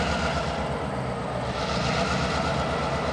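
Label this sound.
freight train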